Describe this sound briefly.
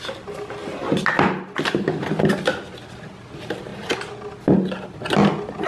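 Handling noise from the contents of a Chromecast 2 box on a wooden desk: a paper leaflet, cables and a plastic power adapter are picked up and put down. The sound is irregular clicks and knocks, with short stretches of rubbing.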